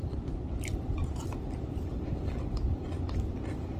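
A person chewing fried chicken, with scattered small clicks from the mouth and the food.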